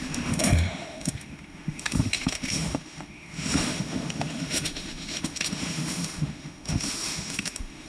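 Handling noise while a small fish is unhooked: a scatter of sharp clicks and rustles from the fish, line and unhooking tool, with a couple of short hissy stretches.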